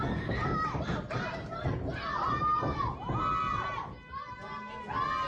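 Children in a small crowd shouting and calling out, several high voices overlapping one after another.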